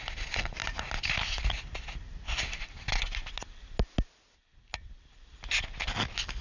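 Irregular sharp clicks, scrapes and knocks. Two very loud knocks come about three and a half seconds in, and the audio drops out completely for about half a second after them.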